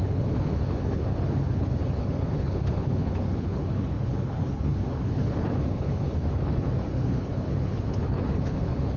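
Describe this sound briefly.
Cessna Caravan amphibian's PT6A turboprop engine and propeller in flight, heard from inside the cockpit: a steady low drone with a thin high turbine whine above it, easing off slightly in the later part.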